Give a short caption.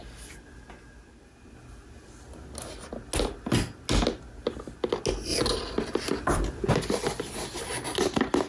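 Plastic toys and packaging being handled in an unboxing: irregular runs of taps, clicks and knocks.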